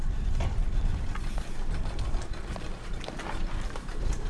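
Water taxi boat under way: a steady low engine rumble mixed with wind buffeting the microphone, with scattered short knocks.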